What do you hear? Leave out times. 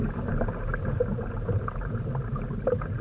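Water rushing and splashing along the hulls of a Hobie Tandem Island trimaran under sail, a steady wash with a few sharp slaps scattered through it.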